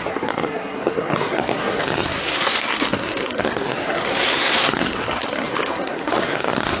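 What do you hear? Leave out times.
Magnum Backfire Rudebox 100-shot firework compound cake firing.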